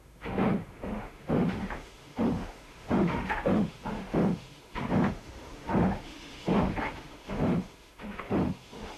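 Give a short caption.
Steam locomotive working hard.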